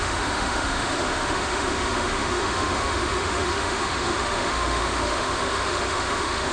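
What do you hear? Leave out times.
Steady mechanical hum over a low rumble, with a few faint steady tones and no distinct events.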